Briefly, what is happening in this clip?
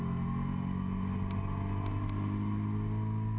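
Nissan 350Z's V6 engine heard from inside the cabin under hard acceleration on a track.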